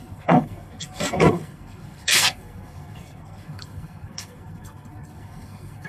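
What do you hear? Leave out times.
Handling noises as small objects are picked up and set down.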